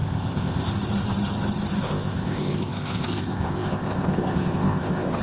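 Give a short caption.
CSX freight train passing close by: the diesel locomotives' engines, GE Dash 9s and EMD SD40s, give a steady low drone, over the continuous rumble of freight cars rolling past on the rails.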